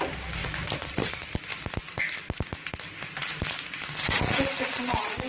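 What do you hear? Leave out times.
Mustard seeds, cumin and dried red chillies crackling and popping in hot oil in a frying pan during tempering.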